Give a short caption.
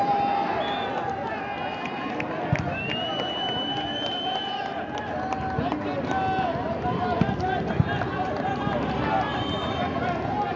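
Spectators at a volleyball match shouting and talking over one another, with short knocks of the ball being struck during play.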